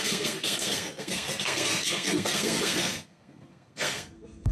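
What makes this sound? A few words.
cat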